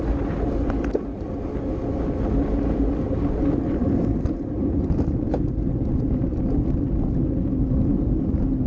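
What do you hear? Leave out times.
Wind rushing over a handlebar-mounted camera's microphone and road-bike tyres rumbling on the street at racing speed, a continuous loud rushing noise with a steady low hum under it.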